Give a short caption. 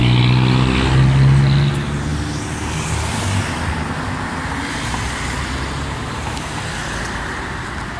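Road traffic.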